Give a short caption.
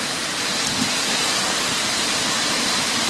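Steady rushing noise of wind on the microphone, with some low buffeting.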